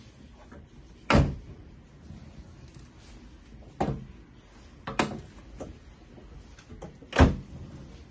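Stainless-steel bubble waffle maker being worked by hand: the hinged plate assembly is turned in its rotating stand and the plates are shut, giving four metal clunks with a few light clicks between. The last clunk is the loudest.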